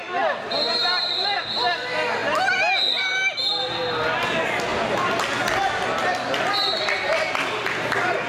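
Many voices talking and shouting at once in a large gymnasium at a wrestling tournament, with three short, high, steady whistle blasts.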